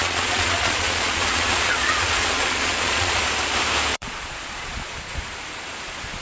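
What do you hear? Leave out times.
Flowing water: a steady rush of water moving through a rock-lined swimming pool.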